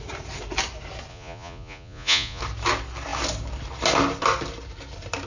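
Hand-handling noise: a plastic bag crinkling and small parts clicking as a faucet hose fitting is unwrapped, with scattered clicks and two sharper knocks about four seconds in.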